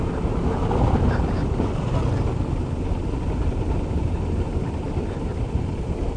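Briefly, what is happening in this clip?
Honda NC 750X parallel-twin motorcycle riding along a cobblestone road: a steady low rumble of engine, tyres and wind.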